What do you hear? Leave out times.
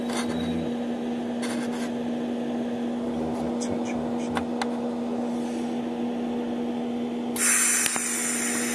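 TIG welding set tack-welding thin stainless steel.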